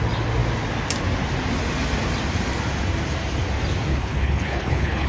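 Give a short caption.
Steady rumble of street traffic.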